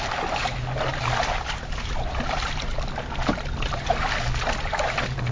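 Shallow water sloshing and trickling around wading legs and a small boat's hull at the water's edge, with scattered light splashes over a steady low wind rumble.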